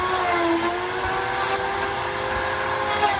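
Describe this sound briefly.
Paint Shaver Pro paint-removal tool running, its motor whine sagging in pitch as the cutter head bites into the painted wood siding.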